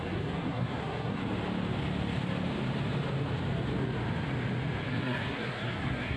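Street traffic on a rain-wet road: cars driving past close by, a steady rush of tyre noise on the wet surface over the low hum of engines.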